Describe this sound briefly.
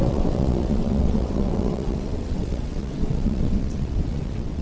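A long, low roll of thunder over rain falling on water.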